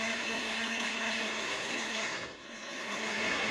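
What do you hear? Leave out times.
Electric mixer-grinder (blender) running, blending banana, cashew and milk for a milkshake.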